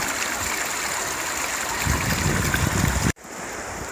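Steady rush of a fast-flowing river, with a louder low rumble for about a second near the middle. The sound then drops off abruptly.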